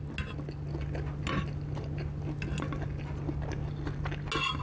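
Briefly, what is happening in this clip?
Metal fork and spoon clinking and scraping against a ceramic plate while noodles are lifted, with several sharp clinks.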